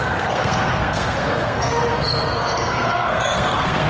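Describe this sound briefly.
Volleyballs being struck and bouncing off a hardwood gym floor across several courts, scattered knocks throughout.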